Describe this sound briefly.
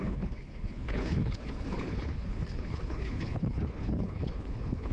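Mountain bike descending fast on a dirt trail: heavy wind buffeting on the action-camera microphone over the rumble of tyres on dirt and gravel, with frequent short clicks and clatters from the bike over bumps.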